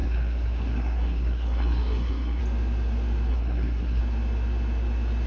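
Steady low background hum, like a fan or electrical hum, with one faint click shortly after the start.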